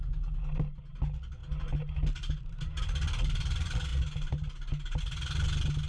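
Motorized outrigger boat's (bangka's) engine running with a steady low rumble. A rushing hiss builds up from about two seconds in.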